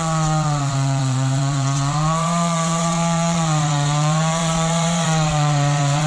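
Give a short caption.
Stihl MS 250 two-stroke chainsaw running at high revs while cutting wood.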